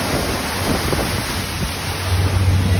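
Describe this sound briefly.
Rushing, churning water of a motor yacht's wake at speed, with wind buffeting the microphone.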